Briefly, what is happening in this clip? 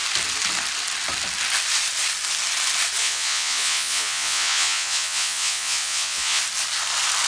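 Yakisoba (noodles, cabbage and pork) sizzling in a non-stick frying pan as it is stir-fried.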